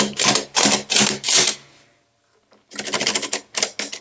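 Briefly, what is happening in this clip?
Keys of a Lindström Record mechanical step-drum calculator being pressed one after another, each a sharp metal clack as the check register above the keyboard advances. About six clacks.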